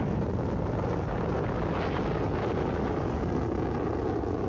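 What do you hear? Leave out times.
Rocket launch: the exhaust blast makes a steady, heavy low rumble.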